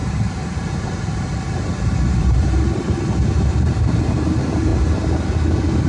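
Car driving heard from inside the cabin: a steady low rumble of tyres and engine on the road, growing louder about two seconds in.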